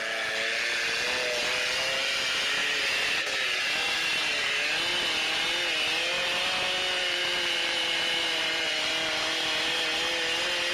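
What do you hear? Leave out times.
An off-road 4x4's engine revving hard under load as it climbs a muddy track. The pitch wavers up and down.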